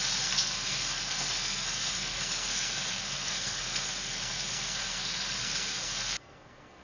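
Food sizzling in a frying pan on a gas hob: a loud, even hiss with a low hum underneath, cutting off abruptly about six seconds in.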